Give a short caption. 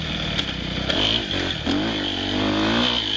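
Dirt bike engine revving up and falling back over and over as it is ridden along a rough forest single track, with short knocks and rattles from the bike going over the ground.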